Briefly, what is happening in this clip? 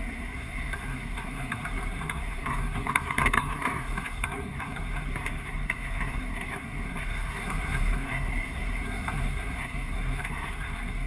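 Rushing airflow of a hang glider in flight buffeting a wing-mounted camera's microphone.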